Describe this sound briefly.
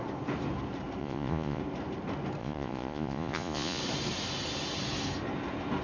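Y1 diesel railcar, rebuilt with Volvo engines and Allison transmissions, running along the line as heard from the driver's cab, with wheels clicking over the rails now and then.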